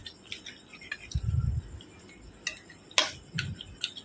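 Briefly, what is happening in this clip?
A metal spoon clinking and scraping against a stainless steel bowl while mashing boiled tomato, onion and green chilli: a few sharp, irregular clinks.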